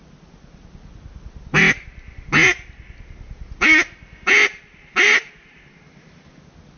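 Duck call blown by a hunter: five loud, separate quacks spaced under a second apart, with a longer pause between the second and third.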